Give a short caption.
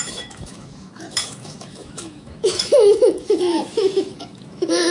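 Young children giggling while they eat soup noodles, with short clinks of forks and spoons against ceramic bowls.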